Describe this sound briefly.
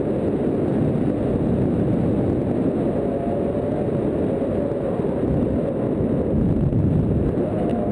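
Wind rushing over an action camera's microphone in paraglider flight: a loud, steady rumble.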